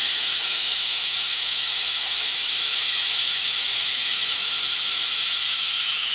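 Small 1–4 V DC hobby motor running steadily with a plastic CD spinning on its shaft as an extra load. It gives a steady high whine with a hiss, like a jet.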